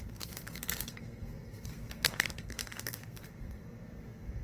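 Small clear plastic zip bag holding a wax melt crinkling as it is handled, in scattered short crackles, loudest about two seconds in.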